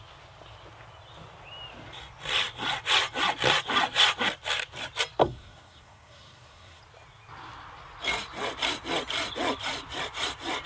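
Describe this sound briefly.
Silky Bigboy 2000 folding pruning saw cutting a wooden branch to length by hand in three bouts of quick, even back-and-forth strokes with short pauses between.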